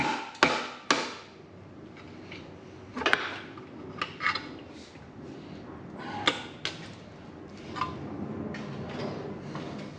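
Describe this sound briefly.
Metal knocks and clanks from hand tools working at a stuck intake manifold on a small-block Chevy 350.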